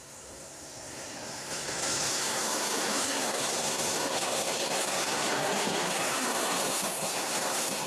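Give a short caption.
V/Line passenger train passing close by at speed.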